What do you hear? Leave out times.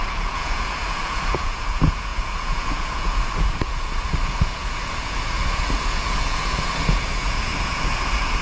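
River water rushing over small cascades, a steady rush with wind buffeting the microphone.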